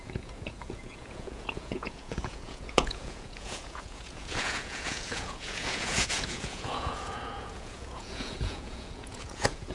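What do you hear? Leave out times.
Close-miked sounds of a man eating tortellini and sausage soup: slurps from the spoon, chewing, and wet mouth clicks and smacks.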